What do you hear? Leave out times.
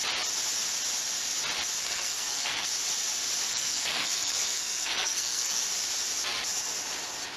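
Ultrasonic cleaning tank running, its liquid giving off a steady cavitation hiss with brief swells at irregular moments.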